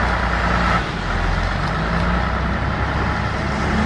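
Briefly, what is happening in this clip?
Open-top bus running along the road, its engine a steady low rumble heard from the open top deck, with wind buffeting the microphone.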